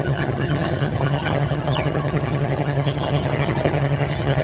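Motorcycle engine running steadily, an even rapid pulsing throughout.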